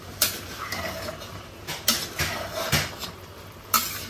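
A spatula stirring wet, half-cooked rice in an enamelled cast-iron pot, scraping and knocking against the pot about half a dozen times.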